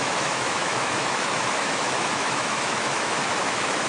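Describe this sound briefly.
Forest brook running over bedrock slabs and spilling down a small cascade between boulders: a loud, steady rush of water.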